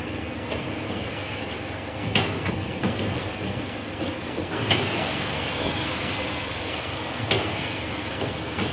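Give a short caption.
Automatic band saw blade sharpening machine running.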